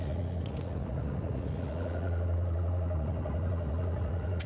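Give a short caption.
Motorboat engine running at a steady cruise, a constant low drone.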